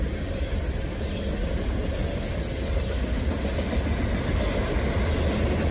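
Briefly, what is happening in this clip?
Freight train's gravel hopper cars rolling past: a loud, steady rumble of steel wheels on the rails.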